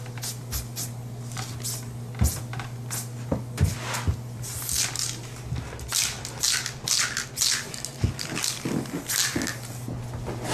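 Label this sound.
spray can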